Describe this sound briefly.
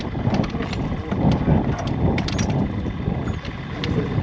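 Wind buffeting the microphone as a gusty low rumble, with scattered knocks and clicks of handling.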